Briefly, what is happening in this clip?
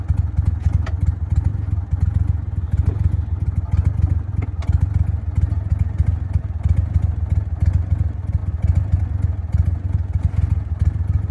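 A crawfish boat's small engine running steadily at low speed, with occasional light clatter from wire-mesh crawfish traps being handled and emptied onto the metal sorting table.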